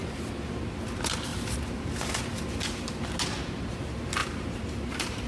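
Paper plates being gathered up off a hardwood gym floor, with footsteps: about seven light, sharp taps at uneven intervals over faint room tone.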